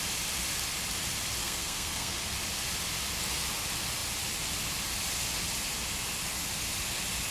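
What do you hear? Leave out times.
Slices of beef chuck flap and skirt steak sizzling on a hot grill pan, a steady hiss that sets in as the meat is laid down.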